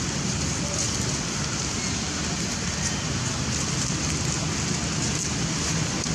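Steady outdoor background noise: a low rumble of wind on the microphone under a constant hiss, with a few faint high ticks near the end.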